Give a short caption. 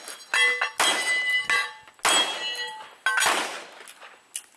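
Revolver shots at steel targets.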